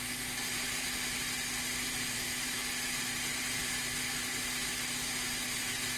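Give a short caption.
Hot air rework station blowing a steady hiss, with a low steady hum beneath, as it reflows solder to seat a replacement tantalum capacitor on a logic board.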